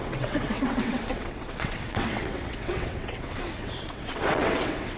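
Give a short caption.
Feet landing on a sports-hall floor as people step out into lunges: a few sharp, unevenly spaced thuds.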